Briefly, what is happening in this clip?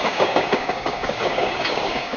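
A long freight train of container wagons running past, its wheels clicking over the rail joints in repeated clusters above a continuous rolling rumble.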